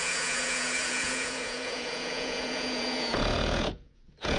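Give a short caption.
Electric drill running into wood in three long bursts, its motor note dropping as each one stops.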